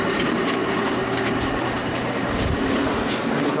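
Steady mains hum and machine noise of laboratory equipment, with a few light knocks and one low thump a little before three seconds in.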